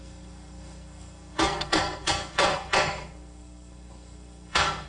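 Hammer blows on the nut at the end of a GM upper control arm mounting stud, driving the stud in through the frame mount. Five sharp metallic strikes come about three a second, then after a pause two more near the end, each with a short ring.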